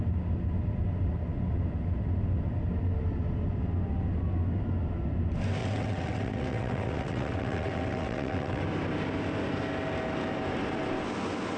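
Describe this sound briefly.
John Deere X9 combine.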